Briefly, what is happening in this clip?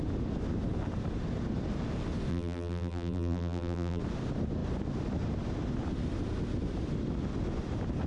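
Steady wind rush buffeting the GoPro's microphone while riding a Kawasaki ZRX1100 motorcycle, its inline-four engine running beneath the wind.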